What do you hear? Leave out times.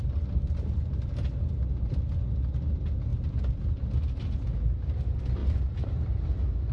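Vehicle driving, heard from on board: a steady low engine and road rumble with scattered light knocks and rattles.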